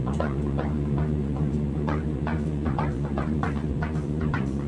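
Airliner cabin noise in cruise: a steady low roar of the engines and airflow heard from a window seat, with light irregular ticks over it about three times a second.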